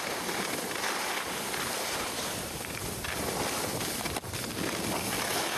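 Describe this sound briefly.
Wind rushing over the microphone of a camera carried by a downhill skier, with the hiss and scrape of skis on snow.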